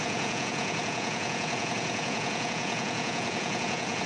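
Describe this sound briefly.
Multi-needle computerized embroidery machine stitching steadily, a fast even run of needle strokes.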